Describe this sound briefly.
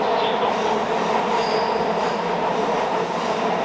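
Electric commuter train running on a sharp curve, heard from inside the car: a steady rumble of wheels on rail with the wheels squealing against the curved track.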